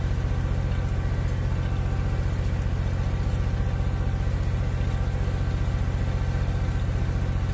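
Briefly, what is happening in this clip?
Zetor 5011 tractor's three-cylinder diesel running steadily under load, pulling a two-furrow plow through the soil, with a strong, even low rumble.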